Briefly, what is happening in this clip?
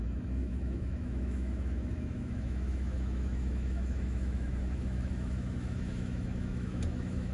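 Inside an Alexander Dennis Enviro400H hybrid double-decker bus on the move: a loud, continuous low rumble from the drivetrain and road.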